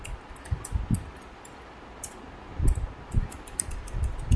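Computer keyboard keys clicking in irregular runs of typing, with a lull of about a second in the middle.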